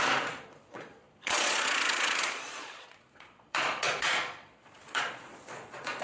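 Cordless power driver run in short bursts, the longest a steady second-long run about one and a half seconds in, unfastening bolts on a steel boat trailer frame, with sharp metal clicks between runs.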